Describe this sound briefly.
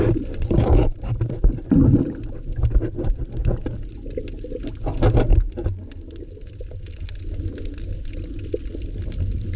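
Muffled underwater water noise: a steady low wash of moving water with irregular bubbling and small knocks.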